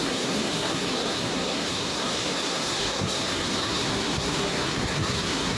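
Steady rush of surf breaking on the beach, mixed with wind. A few brief low thumps come in the second half.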